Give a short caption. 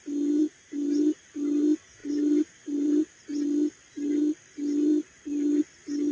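Quail lure call.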